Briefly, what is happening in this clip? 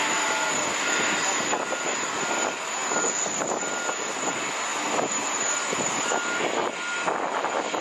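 Airbus A321neo's jet engines at takeoff power during the takeoff roll and lift-off, a continuous rushing noise that flutters and crackles in loudness.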